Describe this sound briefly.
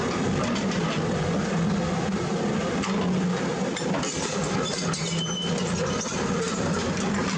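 Cat 320D excavator's diesel engine running steadily at working revs.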